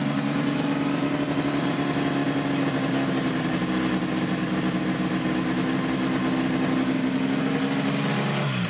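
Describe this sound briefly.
A 1976 Mercury Trail Twister 440 snowmobile's two-stroke twin engine running.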